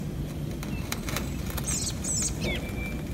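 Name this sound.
robin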